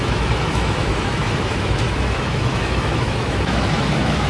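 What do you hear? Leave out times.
Steady running noise of bakery machinery: a rotating-tray flatbread oven and a wall extractor fan, a continuous low hum under an even rushing noise.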